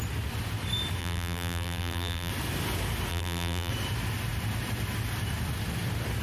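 Low, steady rumble of slow-moving vehicle engines: the sound-system truck and motorcycles creeping along at walking pace.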